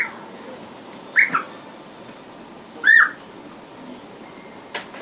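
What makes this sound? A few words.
cockatiel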